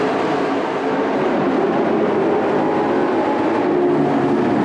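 Several dirt-track race trucks running their engines hard around the oval, a loud, steady blend of overlapping engine notes.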